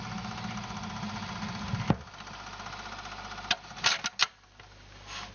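Record-player stylus riding the run-out groove of a 45 rpm single, a rough repetitive rumble that stops with a sharp click about two seconds in as the tonearm is lifted. A few more handling clicks follow, over the player's steady low hum.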